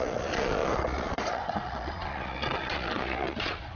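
Skateboard wheels rolling on concrete, followed by a string of sharp clacks of the board on the ground, the loudest near the end.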